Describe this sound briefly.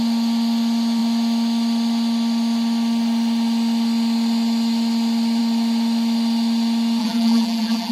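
Parkside PHLGA 20 Li-A1 cordless heat gun running at its maximum 550 °C setting: a steady hum from its fan motor over a rushing hiss of air.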